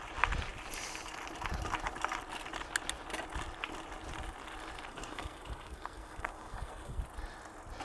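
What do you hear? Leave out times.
Mountain bike ridden along a dirt trail: tyres rolling over the ground, with the bike clicking, rattling and knocking over bumps.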